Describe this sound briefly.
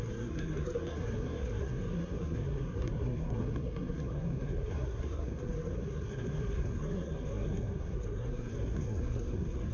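Snowmobile engine running steadily at cruising speed, heard from the rider's seat over a heavy low rumble of wind and track.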